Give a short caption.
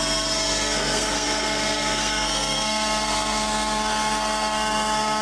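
Table-mounted router running at speed, shaping the edge of a hardwood cutting board fed past the bit by hand, with many steady whining tones.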